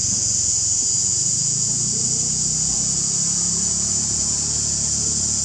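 Steady high-pitched drone of an insect chorus, unbroken throughout, over a faint low hum.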